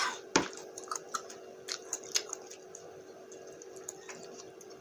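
A heavy glass beer mug of water set down on a wooden tabletop with one sharp knock about half a second in, just after a short breathy rush. Then a scatter of small mouth clicks and lip smacks, after a drink.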